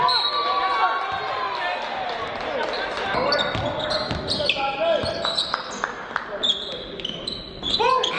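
Live basketball game sound in a reverberant gym: sneakers squeaking on the hardwood, the ball bouncing on the court, and players calling out.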